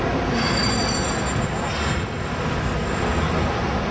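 Steady rumble of busy street traffic, with a brief faint high squeal about a second in.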